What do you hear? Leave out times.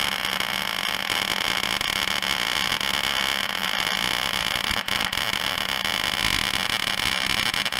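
Wire-feed welder arc running as a steel wear rod is welded onto a snowmobile ski.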